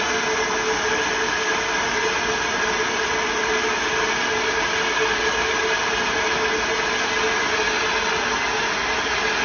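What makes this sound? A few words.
flow bench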